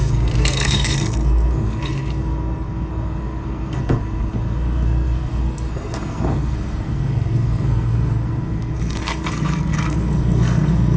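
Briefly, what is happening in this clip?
Ice cubes clattering into a ribbed glass mug in several quick bursts.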